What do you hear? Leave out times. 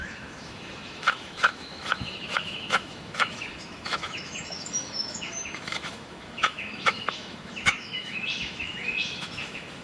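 Forest birds calling.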